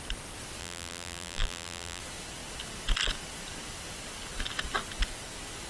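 Underwater recording from a Water Wolf line camera trolled behind a boat: a steady hiss with scattered sharp clicks, the loudest a tight cluster of several about two and a half seconds in.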